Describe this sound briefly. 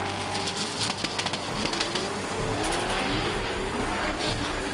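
Turbocharged LSX V8 of a BMW E46 drift car revving up and down repeatedly as the throttle is worked mid-slide, over the noise of its tyres spinning in smoke.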